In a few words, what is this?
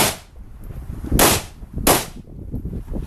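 rifle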